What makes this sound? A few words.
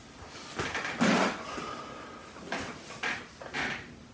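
desk motor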